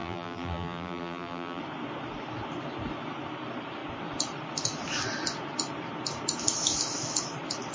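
Steady hiss of room tone, with a scattered handful of light clicks from working the computer starting about halfway through.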